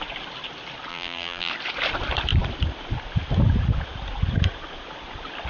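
White-tailed deer, a doe and fawn, wading through shallow pond water, with irregular splashing and sloshing that is loudest from about one and a half to four and a half seconds in.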